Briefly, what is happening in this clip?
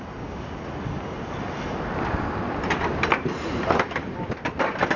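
Busy city street: steady traffic noise.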